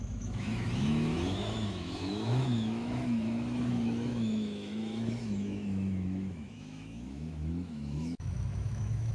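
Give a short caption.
Off-road buggy engine revved hard again and again as the buggy claws its way up a steep, muddy hill climb.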